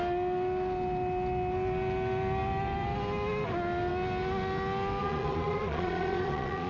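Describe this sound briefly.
Onboard sound of an F1000 open-wheel race car's 1000 cc motorcycle engine at full effort on a qualifying lap. The engine note climbs and steps through gear changes.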